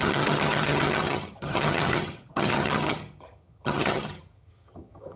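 Dream Stitch domestic electric sewing machine stitching in short start-stop runs, four of them, the needle going with a rapid even clatter. It is sewing the shortest stitch length along the side of a buttonhole.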